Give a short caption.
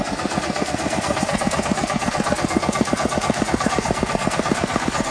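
Kubota KNDR90 diesel engine of a riding tiller running with a rapid, even knock.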